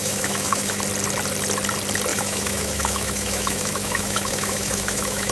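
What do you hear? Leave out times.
Water from an Easy Fountain Nootka Springs tiered cascade garden fountain pouring and trickling steadily down its tiers, with many small splashes.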